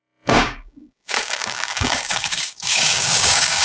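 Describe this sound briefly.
A hand-cranked rotary drum grater shaving white chocolate.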